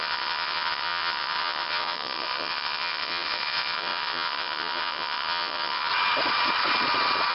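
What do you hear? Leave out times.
Handheld Conair hair dryer running steadily, a rush of air with a constant high whine, blowing heat onto a plastic car bumper cover to soften it so the dent can be pushed out.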